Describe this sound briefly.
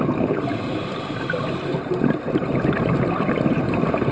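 Muffled underwater noise heard through a camera's waterproof housing.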